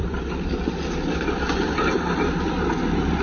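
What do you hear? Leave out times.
Mahindra Thar SUV and tractor engines running under load as they pull against each other in a tug of war: a steady engine noise, with wind rumbling on the microphone.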